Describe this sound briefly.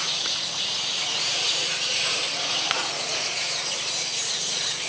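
Outdoor ambience dominated by a steady, high-pitched chorus of insects, with a few sharp clicks scattered through.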